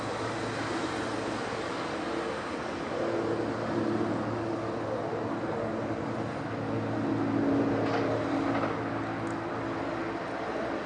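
Steady engine drone of motor traffic, a low hum with a few held tones over a wide rumble, swelling slightly about four and again about seven and a half seconds in.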